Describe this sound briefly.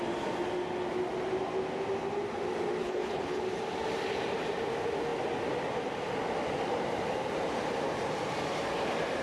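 Rinkai Line 70-000 series electric commuter train pulling out of a station and running past. Its wheels rumble on the rails, and its traction motors give a whine that climbs slowly in pitch as it gathers speed.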